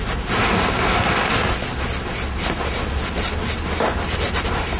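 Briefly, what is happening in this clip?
Filbert bristle brush loaded with thick paint scribbling on canvas paper.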